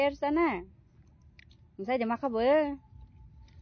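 Speech: two short, high-pitched voiced phrases, one in the first second and another about two seconds in, with quiet between.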